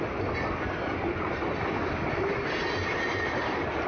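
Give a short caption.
Loaded covered hopper cars of a CN sand train rolling across a trestle bridge.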